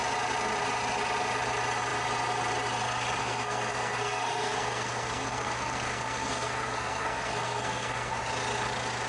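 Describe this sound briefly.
A Grizzly H192 belt and disc combo sander running steadily on its 1/3 hp motor, with a steady hum, while a wooden board is sanded against its spinning 8-inch disc. The abrasive grinds at the wood and the sound swells slightly as the board is pressed in.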